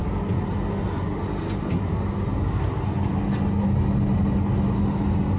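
Passenger lift car travelling in its shaft: a steady low hum and rumble from the lift machinery, with a few faint ticks.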